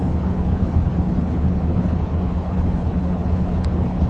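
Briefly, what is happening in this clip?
Cruise ship machinery running with a steady low hum that holds the same pitch throughout.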